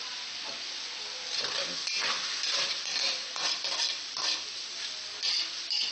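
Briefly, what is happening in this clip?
Chicken pieces sizzling in a steel wok as a metal spatula stirs and scrapes them, clattering against the pan in runs of quick strokes over a steady frying hiss.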